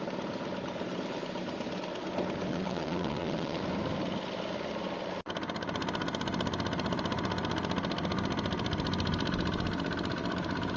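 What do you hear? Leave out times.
Single-cylinder diesel engine of a two-wheel walking tractor running steadily under load as it pulls a trailer of rice sacks, with a brief break and a few sudden shifts in the sound where shots change.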